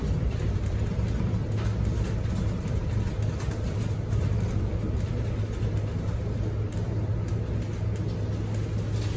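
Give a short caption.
Cabin sound of a Scania K230UB single-deck bus on the move: the diesel engine running with a steady low hum under road noise.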